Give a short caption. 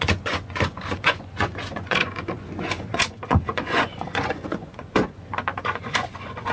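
Brittle fiberglass laminate being pried and broken off a countertop edge by hand.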